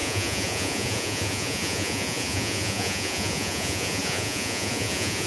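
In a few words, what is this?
river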